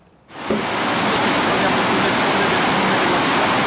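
Loud, steady rush of water pouring over a river weir, cutting in suddenly about half a second in.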